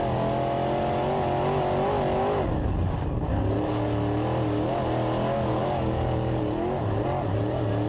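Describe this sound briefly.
Dirt late model race car's 602 crate V8 running hard at speed, heard from inside the car.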